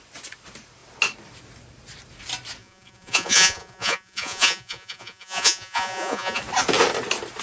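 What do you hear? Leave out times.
Handling sounds from painting at the easel: a few separate sharp knocks and clicks of tools set down or tapped.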